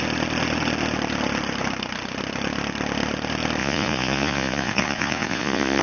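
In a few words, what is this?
snowcat engine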